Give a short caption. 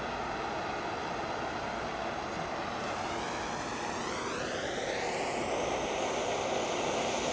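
A few sharp clicks.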